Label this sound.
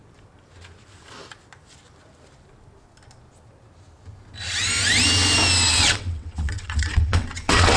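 cordless drill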